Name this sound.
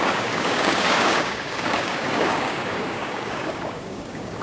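ocean waves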